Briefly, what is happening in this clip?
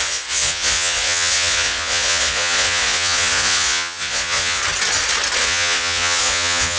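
LEGO Technic 4x4 X-treme Off-Roader RC car driving over a pile of loose LEGO bricks: a continuous clatter of plastic bricks rattling and shifting under the tires, mixed with the whir of its electric motors.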